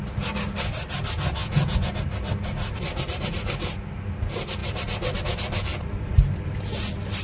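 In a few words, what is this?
sanding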